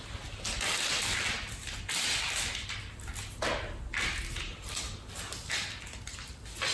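Plastic poly tarp crinkling and rustling in a string of short, irregular bursts as it is pulled and knelt on.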